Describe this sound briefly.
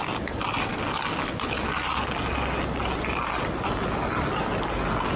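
Stainless-steel hand coffee grinder crunching coffee beans as the handle is turned: a continuous run of irregular gritty crunches.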